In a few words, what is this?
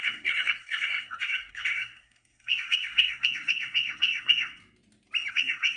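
cockatiel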